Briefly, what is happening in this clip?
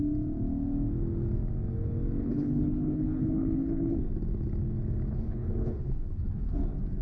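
Lexus LC500's 5.0-litre naturally aspirated V8 heard from inside the car under acceleration.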